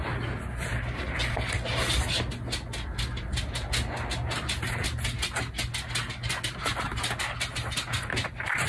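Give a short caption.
Glossy pages of a thick photo book being turned and flicked by hand: a rapid run of small paper clicks and rustling.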